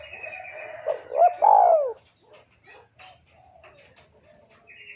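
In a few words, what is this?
dove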